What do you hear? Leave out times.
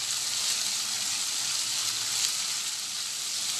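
Ground onion, garlic, cumin and mustard paste sizzling steadily in hot oil in a non-stick pan while being stirred with a silicone spatula. This is the paste being fried down (kosha) in the oil.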